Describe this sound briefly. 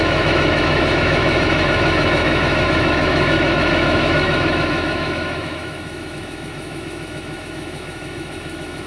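Diesel-hauled passenger train pulling away, its locomotive's diesel engine running steadily under the rumble of the train.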